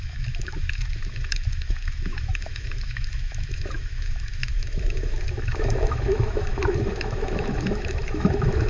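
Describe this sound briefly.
Water heard through a camera held underwater while snorkeling: a steady low rumble with gurgling and scattered faint clicks.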